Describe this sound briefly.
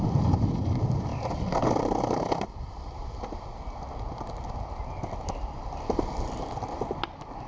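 Cruiser skateboard wheels rolling over concrete, picked up close by a camera on the board: a steady, loud, grainy rumble.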